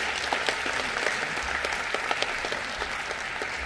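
Audience applauding: many hands clapping together in a steady, dense patter.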